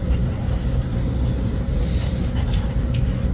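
Dry-erase marker writing on a whiteboard: a run of short, faint scratchy strokes over a low steady room hum.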